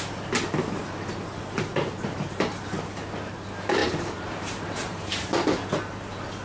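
Scattered knocks and clicks of glass terrarium doors being opened and shut and things shifted inside the enclosures, the sharpest knock about four seconds in, over a faint low steady hum.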